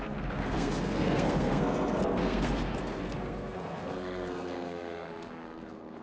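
A large explosion rumbling, loudest about a half to two and a half seconds in, then a light propeller plane's engine droning with its pitch gliding as it flies off, fading toward the end.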